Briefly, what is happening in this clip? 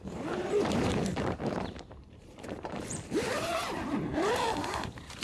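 A zipper pulled in several long, scratchy strokes.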